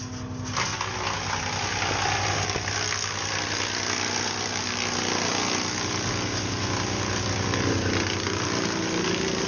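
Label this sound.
engine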